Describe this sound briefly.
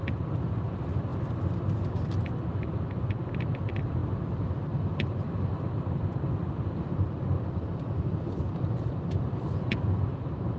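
Steady road noise of a moving car heard from inside the cabin: a low, even rumble of tyres and engine.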